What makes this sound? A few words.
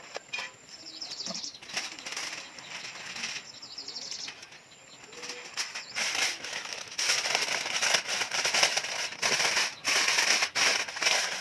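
aluminium foil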